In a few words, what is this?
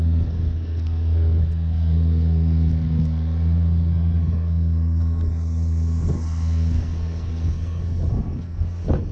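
tractor engine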